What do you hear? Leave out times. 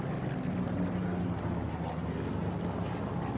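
Spitfires' Rolls-Royce V12 piston engines droning overhead in formation, the pitch slowly falling as the aircraft pass.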